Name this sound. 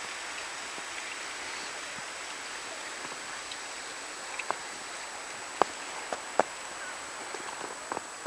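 footsteps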